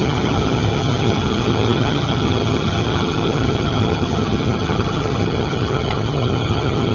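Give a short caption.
Tractor's diesel engine running steadily under load while it pulls a rotavator through a flooded, muddy field.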